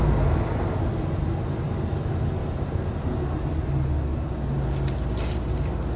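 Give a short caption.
Mercedes-Benz O530G articulated bus heard from inside the passenger cabin while driving: the engine rumbles and its ZF automatic gearbox whines, the whine rising and falling in pitch.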